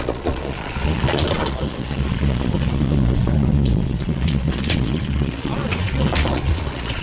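Steady low rumble of wind and boat noise on the open deck of a fishing boat, with scattered sharp clicks and knocks of tackle and gear, the loudest about a second in and about six seconds in.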